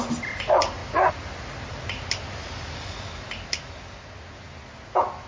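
A dog barks twice, then a dog-training clicker clicks in quick pairs, twice, and the dog barks twice more near the end.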